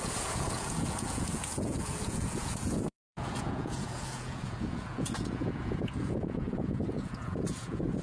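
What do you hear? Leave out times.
Wind buffeting the microphone beside a charcoal grill.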